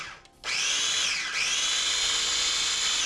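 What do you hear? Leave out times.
Small electric food chopper's motor pureeing a basil sauce.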